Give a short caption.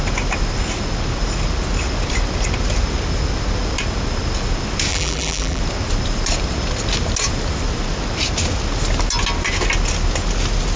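Scattered faint clicks, scrapes and a few sharper knocks from a person crawling through a crawl space under a house.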